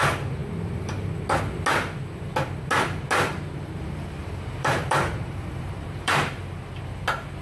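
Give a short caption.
Hammer striking a wooden door frame.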